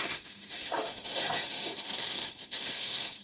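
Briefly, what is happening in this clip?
Kitchen handling at a stainless steel pot.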